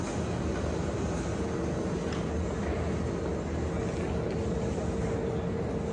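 Kintetsu Minami Osaka Line electric train in the station: a steady rumble, with a steady hum that sets in about one and a half seconds in.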